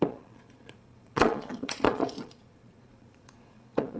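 Small glass spice jar and its metal lid and shaker insert clinking and knocking as they are handled and set down on a wooden tabletop. One knock just after the start, a cluster of clinks about one and a half seconds in, and another knock near the end.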